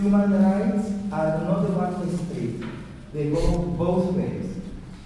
human rights
LIMINAL ZONES WORKSHOP, CYPRUS, Nikosia, 5-7 Nov 2008, Constantis Candoudas at his lecture "the Orams Case"